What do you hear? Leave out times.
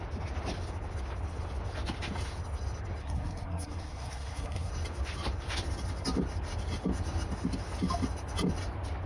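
Hands rubbing and handling a wok on a wooden workbench.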